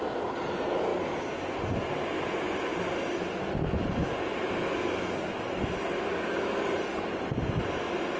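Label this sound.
hair dryer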